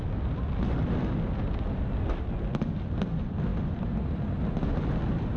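Aerial fireworks shells bursting in a continuous low rumble of booms, with a few sharp cracks around the middle and near the end.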